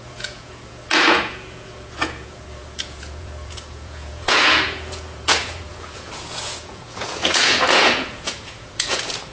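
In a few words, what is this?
ratchet wrench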